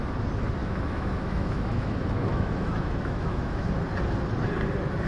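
Steady traffic and street noise of a busy city boulevard, a constant low rumble and hum. There is a single thump near the end.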